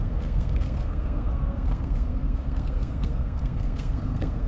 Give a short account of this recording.
place revisited, ambience on a rather warm autumn Saturday around noon, cement factory at work, boats passing, waves. (SD702, DPA4060)